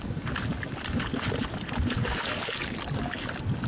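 Hot spring pool of grey, muddy water bubbling and sloshing, gurgling in irregular spurts.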